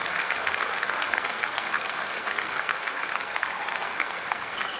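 Large stadium crowd applauding steadily, a dense patter of many hands.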